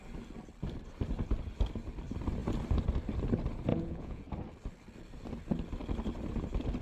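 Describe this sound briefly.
Mountain bike descending a rough trail: wind rumbling on the microphone, tyres running over the dirt, and the bike rattling and knocking over bumps, with two brief easings.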